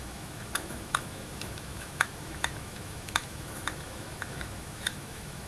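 Small screwdriver unscrewing the body screws of a baitcasting reel's plastic frame: light, sharp clicks at irregular intervals, about nine in all, as the metal tip and screw tick against the frame and the hands shift the reel.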